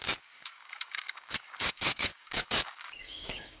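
A run of short, sharp, irregular clicks and knocks from carpentry work on wooden wall framing, about a dozen in three seconds, with a faint hiss near the end.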